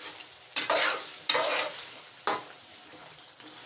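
Chicken and tomatoes being stirred with a metal spatula in an aluminium karahi, with a steady sizzle of frying oil. Three louder scrapes of the spatula against the pan come about a second apart.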